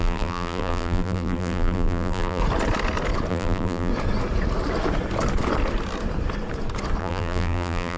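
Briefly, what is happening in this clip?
Mountain bike riding down rough off-road singletrack. The tyres roll over dirt and roots, and the bike rattles and knocks irregularly over the bumps.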